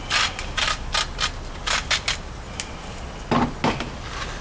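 Dishes and utensils being handled on a table: a run of light clicks and rustles, then two sharp knocks close together near the end, the second the loudest.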